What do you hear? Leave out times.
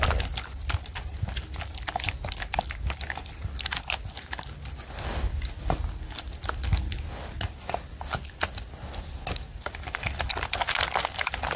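A silicone spatula stirring and beating a thick mascarpone and egg-yolk cream in a stainless steel bowl.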